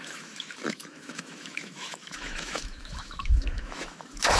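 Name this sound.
fish splash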